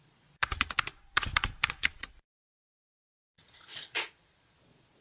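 A quick run of sharp clicks and taps for about two seconds, like keys being pressed, that cuts off into dead silence; a few fainter clicks follow about a second later.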